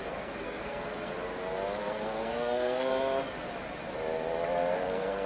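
Light propeller aircraft's piston engine droning faintly as it approaches, its pitch rising slowly. The note breaks off about three and a half seconds in and comes back a little lower half a second later.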